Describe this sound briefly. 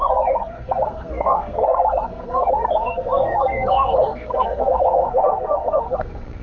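Male lesser prairie chickens calling on their lek.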